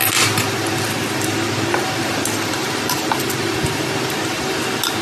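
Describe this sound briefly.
Small hand tools clicking and tapping on phone parts during a repair, over a steady hum.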